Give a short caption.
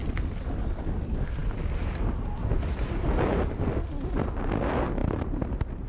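Wind buffeting a helmet-mounted action camera's microphone at speed, a continuous low rumble, with the rattle and knocks of a mountain bike running fast over a rough dirt trail.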